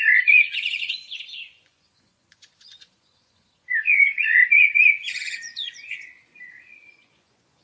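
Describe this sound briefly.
A songbird singing.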